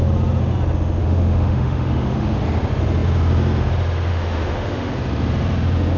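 Small fishing boat's motor running steadily at cruising speed, a low drone under the rush of wind and water from the wake. Near the end a wavering, higher-pitched sound comes in over it.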